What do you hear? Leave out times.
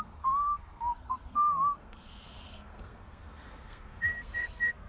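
A person whistling a tune in three phrases, each starting high and stepping down note by note, with short, louder noises now and then in between.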